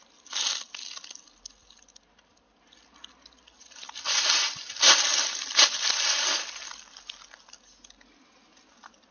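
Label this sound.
footsteps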